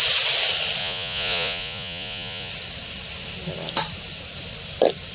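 Water poured into a hot aluminium pan on a wood fire, sizzling and hissing loudly at once, the hiss slowly fading over the next few seconds. Two short light knocks come near the end.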